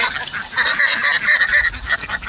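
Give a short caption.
A flock of laying ducks quacking loudly and continuously, many calls overlapping, as the birds are caught and carried by the legs.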